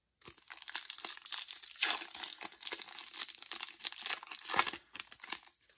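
Topps Opening Day baseball card pack wrapper being torn open and crinkled by hand, starting about half a second in, with a couple of louder tears and stopping about five and a half seconds in, then one brief crinkle.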